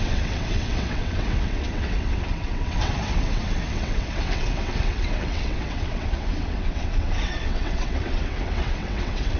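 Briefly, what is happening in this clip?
Freight cars of a passing train rolling by close up: a steady, loud rumble of steel wheels on rail, with occasional clicks at the rail joints and faint wheel squeal now and then.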